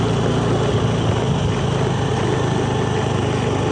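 Motorcycle engine running at a steady speed while riding, a low even hum with no change in pace.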